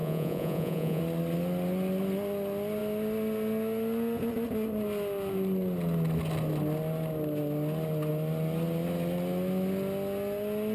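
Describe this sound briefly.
Dirt-track stock car's engine at racing speed, heard from a camera mounted on the car.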